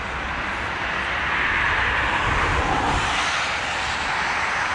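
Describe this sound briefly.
Airbus A380's jet engines running with a steady rushing roar as the airliner comes in to land.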